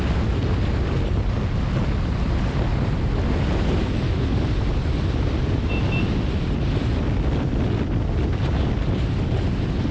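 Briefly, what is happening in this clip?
Wind buffeting the microphone of a camera on a moving motorcycle: a steady, loud, low rushing rumble.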